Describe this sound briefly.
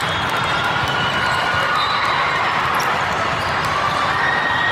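Indoor volleyball rally: several short squeaks of athletic shoes on a gym floor, with a few sharp slaps of the ball, over a steady background hubbub.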